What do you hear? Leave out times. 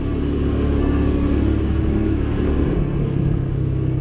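Cafe racer motorcycle engine running while riding.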